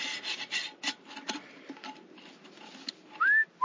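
Light clicks and rubbing in the first second or so. Near the end comes a loud two-note wolf whistle: a short rising note, then one that rises and falls.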